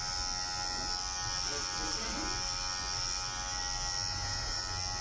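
Electric hair clipper with a comb guard buzzing steadily as it cuts short hair at the back of the neck.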